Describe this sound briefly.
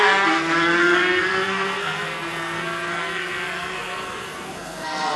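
Two-stroke 250 cc Grand Prix racing motorcycles running at high revs, several engine notes rising and falling against one another as the bikes pass.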